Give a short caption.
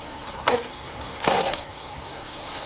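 Machete chopping green bamboo.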